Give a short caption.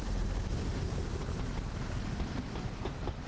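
Diesel locomotive hauling coaches: the engine's low rumble grows steadily louder as it approaches and passes.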